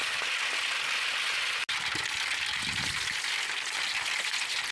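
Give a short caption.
Cut potato fries deep-frying in hot oil in an aluminium foil tray: a loud, steady sizzle and bubbling that starts abruptly.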